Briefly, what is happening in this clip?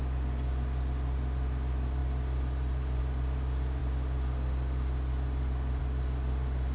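Bobcat E32 mini excavator's diesel engine running steadily under hydraulic load as its yellow arm-mounted drive head pushes a steel foundation pier pipe down into the ground. It is a constant low, even hum with no knocks or changes.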